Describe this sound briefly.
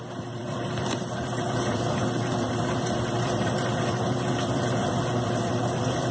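Brastemp BWL11 top-loading washing machine filling with water, topping up to a higher water level.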